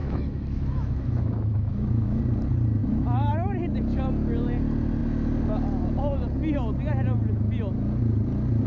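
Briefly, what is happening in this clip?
Four-wheeler (ATV) engine running hard under the rider, its pitch rising and falling over and over as the throttle is opened and eased off through the turns.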